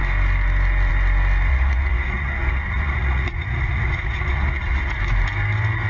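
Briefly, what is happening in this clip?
Polaris RZR Turbo side-by-side's turbocharged twin-cylinder engine running hard.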